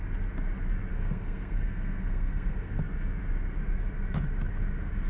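Steady background hum and hiss of the shop's room air, air conditioning, with one sharp click about three-quarters of the way through.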